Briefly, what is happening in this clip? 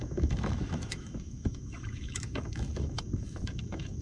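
Knocks and clatter of a landing net and gear bumping against a kayak as a netted bass is lifted aboard.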